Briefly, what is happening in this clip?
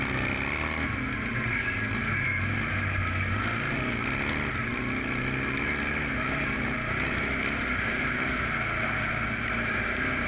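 All-terrain vehicle engine running steadily while riding along a trail.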